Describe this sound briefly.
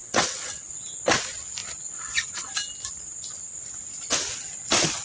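Oil palm dodos, a chisel blade on a pole, chopping into the stalks at the base of a young oil palm's crown.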